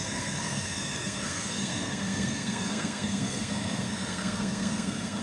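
Steam tank locomotive standing in the station, hissing loudly and steadily as steam escapes near the cab.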